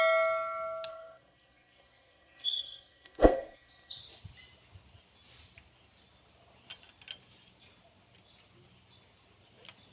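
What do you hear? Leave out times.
Steel hand tools clinking and knocking against the rocker arms and cylinder head of a six-cylinder diesel while the valve clearance is set.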